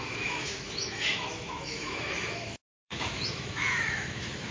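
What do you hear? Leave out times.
Crows cawing repeatedly in short calls.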